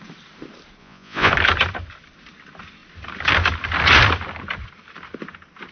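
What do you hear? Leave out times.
Leafy stems of small jungle bamboo rustling and crackling as they are cut and handled.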